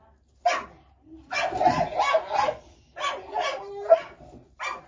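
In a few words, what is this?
dog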